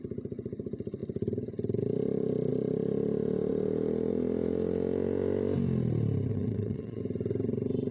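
Suzuki Satria FU's single-cylinder four-stroke engine through a Mahachai racing exhaust under way. It pulses lightly at first, then about two seconds in the throttle opens and it gets louder, its pitch climbing steadily for about four seconds. Then the pitch drops sharply as it shifts up and it keeps pulling, with a short lift of the throttle near the end.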